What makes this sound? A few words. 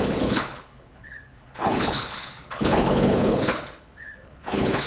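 string trimmer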